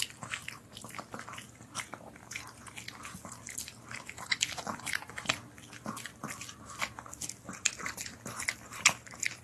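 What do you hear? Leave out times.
Chihuahua gnawing and crunching a dental chew stick: a continuous irregular run of small crisp crunches and clicks.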